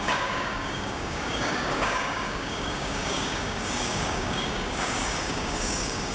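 Workshop machinery noise from running packaging machines: a steady mechanical din with irregular clatters, joined by high-pitched whines from about three and a half seconds in.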